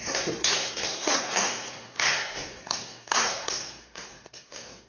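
Footsteps going down hard stairs: a string of taps and thuds, roughly one every half second to second.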